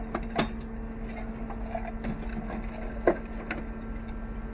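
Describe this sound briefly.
Scrap metal clanking as pieces are pulled from a trailer and thrown onto a scrap heap.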